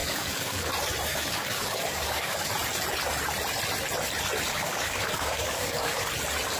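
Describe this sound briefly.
Water trickling and splashing steadily from a pipe into a concrete tank.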